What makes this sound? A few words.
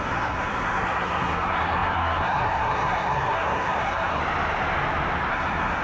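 jet airliner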